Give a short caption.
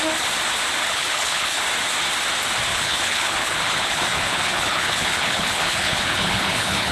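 Heavy monsoon rain pouring steadily.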